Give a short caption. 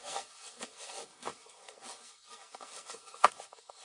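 Soft rustling of clothing and seat belt as a Glock 22 pistol is pushed back into an Urban Carry belly-band style holster and the holster is tucked down behind the belt.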